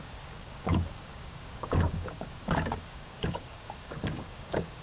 Stabulankiai., Lithuania, in the boat